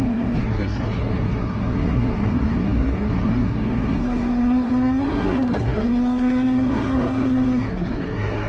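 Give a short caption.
Suzuki Ignis S1600 rally car's 1.6-litre four-cylinder engine, heard from inside the cabin, held at high revs at speed.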